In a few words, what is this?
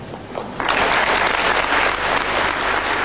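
applause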